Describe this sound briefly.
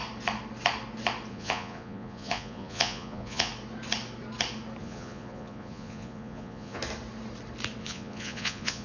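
Kitchen knife chopping an onion on a wooden cutting board.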